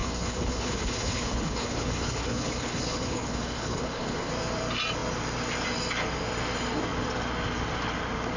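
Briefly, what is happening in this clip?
Steady mechanical hum of running equipment on a jet flight line.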